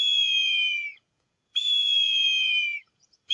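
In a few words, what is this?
clay whistle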